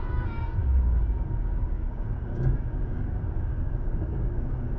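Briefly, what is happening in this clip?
Steady low rumble of road and engine noise inside a Mercedes-Benz car cruising at highway speed.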